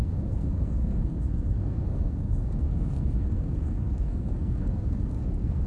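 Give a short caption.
Airbus A321neo cabin noise on descent: a steady low rumble of airflow and engines heard from a window seat.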